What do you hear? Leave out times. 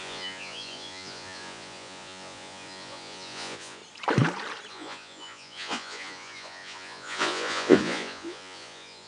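A hooked mirror carp splashing and sloshing in the water as it is played in close, in irregular bursts.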